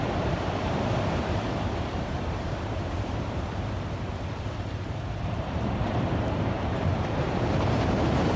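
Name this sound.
ocean waves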